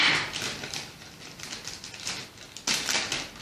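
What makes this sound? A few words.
plastic bag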